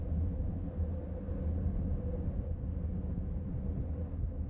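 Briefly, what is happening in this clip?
Wind and road vibration on a handlebar-mounted GoPro Session on a bicycle descending at speed: a loud, steady low rumble with a faint steady tone above it.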